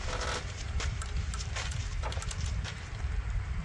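Light, irregular clicks and knocks as a rope swing is brought to a stop and its rider gets up off the seat, over a steady low wind rumble on the microphone.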